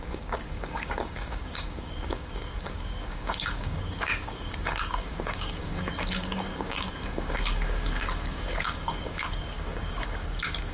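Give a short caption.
Close-miked chewing of meatballs and bulgur pilaf: soft, scattered mouth clicks throughout.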